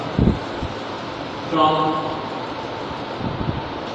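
Chalk writing on a blackboard: soft taps and scrapes, with a louder knock about half a second in, over a steady fan-like hum. A brief spoken sound comes about two seconds in.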